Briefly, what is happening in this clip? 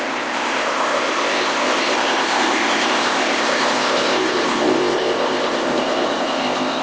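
An EP07 electric locomotive and its passenger coaches running past along the platform.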